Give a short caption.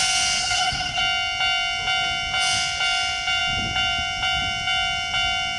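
Japanese railway level-crossing warning bell ringing in a fast, even repeating beat as a train approaches.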